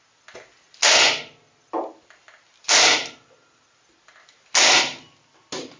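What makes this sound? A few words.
staple gun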